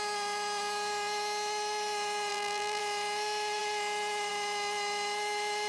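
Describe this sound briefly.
Soviet TsSTKAM 2.5 KR glow-plug model two-stroke engine with a single-blade propeller and tuned resonance pipe, running flat out on a test stand: a loud, steady, high-pitched note. It is working on the resonance pipe at about 22,000 to 25,000 rpm, close to its top speed.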